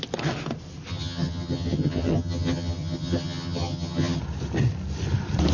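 Scattered light clicks and knocks from hands working around a car's front seat rails, trim and floor carpet, over a low steady hum that grows louder near the end.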